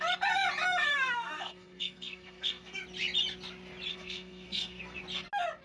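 A rooster crows once, about a second and a half long, then short high bird chirps follow repeatedly, over a steady low hum that cuts off near the end.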